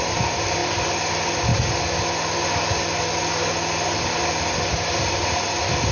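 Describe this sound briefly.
A steady mechanical whir and hiss with a constant hum runs throughout.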